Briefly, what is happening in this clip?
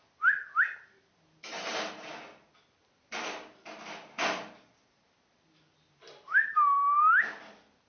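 A man whistling to a pet ringneck parakeet.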